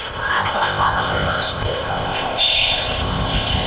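Busy street traffic: a steady low rumble of passing vehicles, with faint voices and a brief high-pitched tone a little after two and a half seconds in.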